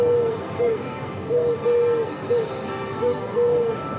Chemin des Sablons, La Rochelle, France - semi distant bell tower and resumption of construction site this morning
semi distant bell tower and resumption of construction site this morning
ORTF DPA4022 + Rycote + Mix 2000 AETA + edirol R4Pro